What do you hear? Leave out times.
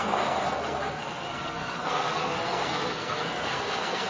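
Remote-control 1/6 scale M5 Stuart tank's electric drive motors and gearbox whining, the pitch wavering up and down with speed.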